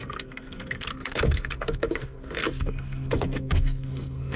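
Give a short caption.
Plastic center-console trim of a Toyota Prius being pried off and handled by hand: irregular clicks, snaps and rattles as the tight clips give and the panels are pulled free.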